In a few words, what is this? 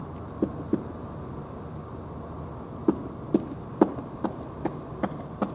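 clicks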